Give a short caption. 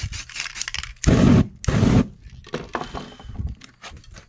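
Aerosol spray-paint cans hissing in a series of long bursts with short pauses between.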